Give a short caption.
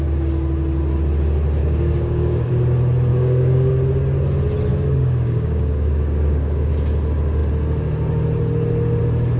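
A 2007 New Flyer D40LFR city bus heard from inside while under way: the low drone of its Cummins ISL diesel engine, with a whine from the drivetrain that falls and rises in pitch as the speed changes.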